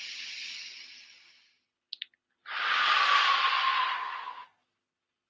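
A man takes one deep breath close to a headset microphone: a softer in-breath of about two seconds, a couple of small mouth clicks, then a louder out-breath of about two seconds with a faint falling whistle in it.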